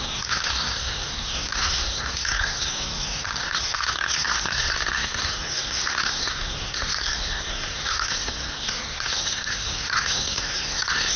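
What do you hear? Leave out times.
Aerosol spray paint can hissing in long and short bursts as paint is sprayed onto a brick wall.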